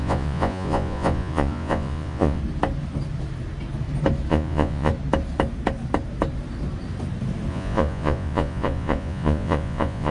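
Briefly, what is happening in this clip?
Cleaver chopping food on a thick wooden chopping block.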